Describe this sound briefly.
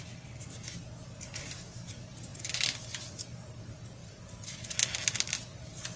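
Glossy magazine paper rustling in short bursts as the pages are handled and turned, over a low steady hum.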